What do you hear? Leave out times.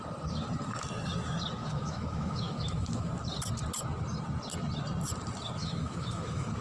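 Small birds chirping over and over in the background above a steady low rumble.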